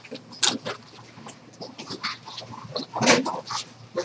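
Scattered rustling and clicking handling noises with faint, indistinct voices in the background, the loudest burst about three seconds in.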